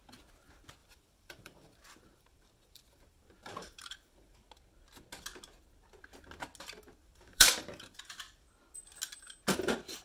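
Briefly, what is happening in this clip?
Hand rivet gun pulling 3/16-inch pop rivets through a metal bracket into a plastic snow flap.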